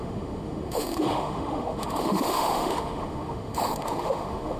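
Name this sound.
fish splash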